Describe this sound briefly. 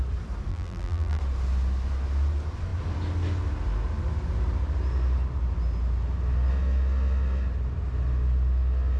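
Low, gusty rumble of wind on the microphone aboard a moving vaporetto, over the water bus's running engine and water noise, with faint passenger voices in the background.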